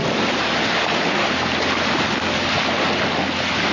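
Small waves washing onto a sandy beach, a steady rush that grows a little louder.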